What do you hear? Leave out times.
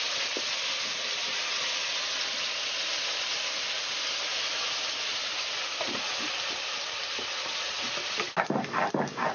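Meat sizzling steadily as it fries in a hot wok, with a spoon stirring it now and then.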